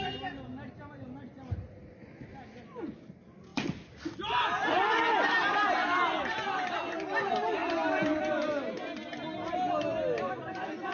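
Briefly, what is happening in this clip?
Several voices talking and calling out over one another on a turf cricket ground.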